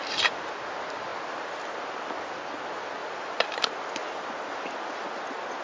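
Steady outdoor background hiss. Over it come a few sharp, crisp clicks and crackles from the pie-iron-toasted sandwich being handled and bitten into: two near the start and a quick cluster about three and a half seconds in.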